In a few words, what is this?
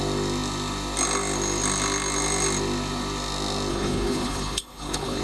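bench grinder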